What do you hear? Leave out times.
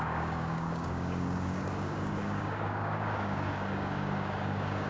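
City street ambience with traffic noise.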